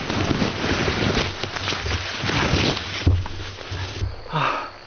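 Loud, rough rushing noise with scattered knocks and one heavy knock about three seconds in. About four seconds in it stops abruptly, leaving faint crickets chirping.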